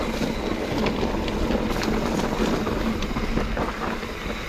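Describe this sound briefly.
A YT Capra mountain bike riding down a rocky, gravelly single track: a steady rush of tyre and trail noise, with frequent sharp knocks and rattles from the bike as it hits rocks.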